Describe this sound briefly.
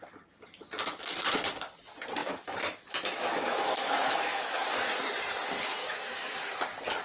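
Dry kitten kibble being poured and rattling into food bowls, with clatters of the bowls and rustling of the plastic food bag.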